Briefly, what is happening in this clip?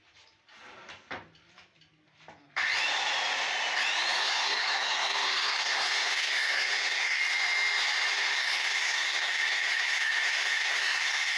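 Electric circular saw cutting through a wooden plank: after a few light knocks.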